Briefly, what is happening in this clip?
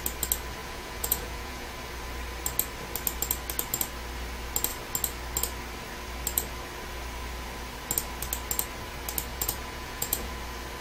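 Irregular clicks of a computer mouse as lines are picked point by point, over a steady low electrical hum and a faint steady high tone.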